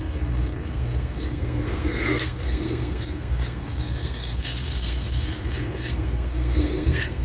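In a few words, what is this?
straight razor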